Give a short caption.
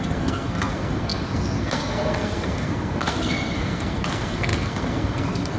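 Badminton rackets hitting shuttlecocks: a string of sharp hits at irregular spacing.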